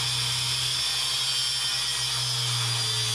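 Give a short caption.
Milwaukee 4.5-inch angle grinder with a cutoff wheel cutting through the steel shell of an LG refrigerator compressor just above its weld, a continuous grinding noise.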